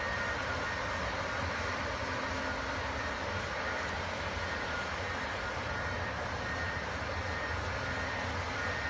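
Diesel engines of crawler bulldozers running under load while pushing muck, a steady low drone with no let-up. A faint high tone comes and goes over it.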